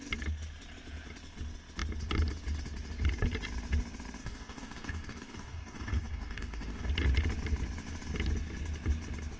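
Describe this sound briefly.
Yamaha YZ250 two-stroke motocross bike engine running as it is ridden, the loudness rising and falling, with many short knocks and a heavy low rumble on the helmet-mounted camera.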